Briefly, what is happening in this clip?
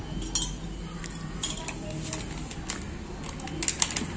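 Light clinks and clicks of crockery and glassware handled while instant coffee is made: a cup and glass knocked lightly as a coffee sachet is opened and emptied into a cup.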